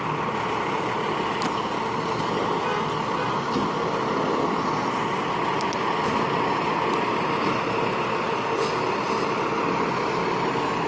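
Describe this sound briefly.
Seagrave fire engine's diesel running at low speed as the apparatus pulls up and manoeuvres.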